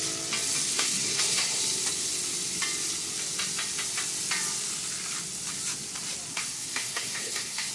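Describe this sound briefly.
Sliced onions sizzling in oil on a large flat steel griddle (tawa), with a metal spatula clinking and scraping against the griddle as they are stirred. The clicks come in irregular runs.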